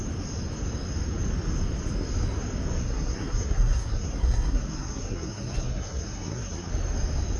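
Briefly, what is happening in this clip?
A chorus of crickets chirping steadily through the night, a continuous fast-pulsing high trill, over a low rumble.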